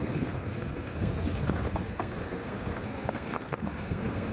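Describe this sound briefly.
Mountain bike descending a dirt trail at speed: steady wind buffeting the action camera's microphone over the low rumble of tyres on dirt, with occasional clicks and rattles from the bike.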